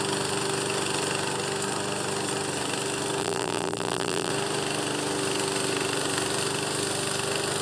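Gas engine of a remote-control slope mower running steadily at an unchanging pitch as the mower climbs a steep, weedy slope.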